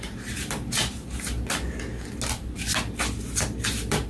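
A deck of tarot cards being shuffled by hand, heard as faint, irregular soft flicks and taps of card against card.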